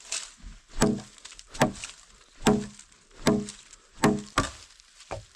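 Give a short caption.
A curved machete-type blade chopping into small branches and saplings, with twigs cracking and leafy brush rustling.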